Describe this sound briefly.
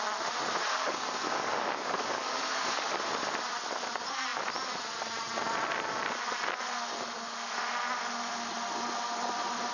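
MJX Bugs 3 quadcopter's brushless motors and propellers buzzing steadily in flight, heard from just beneath the rotors.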